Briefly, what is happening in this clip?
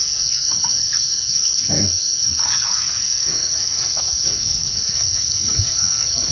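A steady, high-pitched insect chorus.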